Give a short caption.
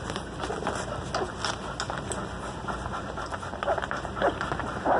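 Two-week-old Airedale terrier puppies nursing: scattered wet suckling clicks and smacks.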